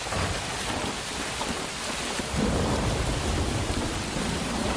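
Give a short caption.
Steady rain with rolls of thunder.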